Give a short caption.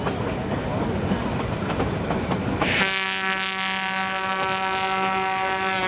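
Horn of the 1947 Porter diesel-electric locomotive hauling the train, a single steady pitch.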